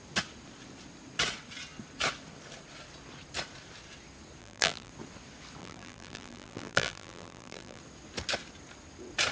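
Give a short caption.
Shovel blade striking and chopping into loose soil as the mound is shaped.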